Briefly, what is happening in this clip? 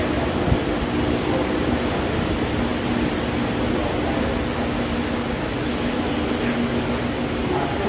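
Tensile testing machine running a fabric pull test, its crosshead drive motor giving a steady hum of a few low tones over an even hiss.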